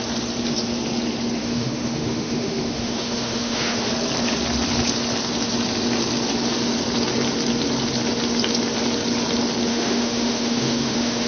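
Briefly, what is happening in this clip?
Flat fish balls and kikiam shallow-frying in oil in a wok: a steady sizzle with a few sharp pops of spattering oil.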